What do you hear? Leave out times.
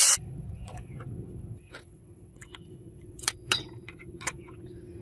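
Electric grinder cutting into the tip of a steel blade blank: a loud, steady hiss with the motor's pitch wavering under load, in two long runs with a short break between them.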